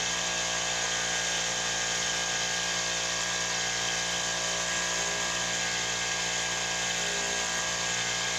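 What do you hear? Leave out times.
A boat engine running steadily, a constant mechanical hum that holds the same pitch and level throughout.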